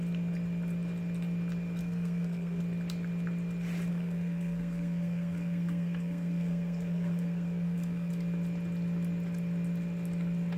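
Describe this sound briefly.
A steady low electrical hum, with faint scattered soft clicks of a dog licking and chewing durian flesh.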